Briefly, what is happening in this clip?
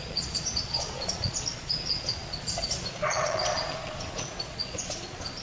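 Squirrels fighting: faint, high-pitched squeaks in quick, irregular succession, some flicking upward.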